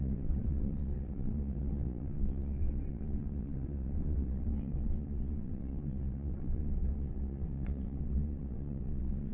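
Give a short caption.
Steady low rumble of a jet airliner heard from inside the passenger cabin as it rolls along the taxiway: engine and rolling noise with a few faint clicks.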